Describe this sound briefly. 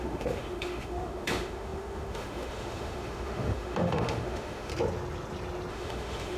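A metal spoon clinking a few times against a stainless steel cooking pot.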